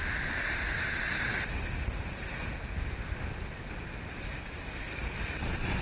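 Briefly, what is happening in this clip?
Wind and sea noise aboard a boat under way in open ocean.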